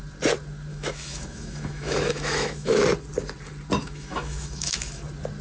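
A spatula clicking and knocking against a metal cake ring while mascarpone cream is scraped and spread, about six sharp taps in all, with a soft rustle of handling around the middle as the chocolate sponge layer is pressed into the ring.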